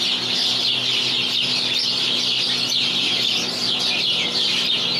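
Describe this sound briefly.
A flock of sparrows chirping together, many short overlapping chirps making one continuous chatter.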